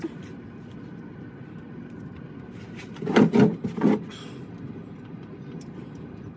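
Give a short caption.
Handling noises from working under a vehicle while the oil filter comes off.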